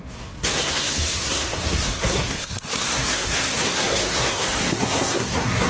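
Plastic shopping bag crinkling and rustling loudly and continuously as a cat tangles with it, starting abruptly about half a second in.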